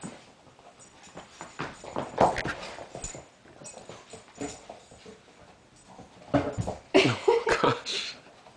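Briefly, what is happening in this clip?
Small dog whining and yipping in short, irregular bursts while play-wrestling with a cat.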